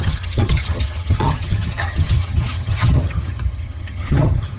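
A French bulldog scuffling about over a carpeted floor, with irregular knocks and thumps, the loudest about four seconds in.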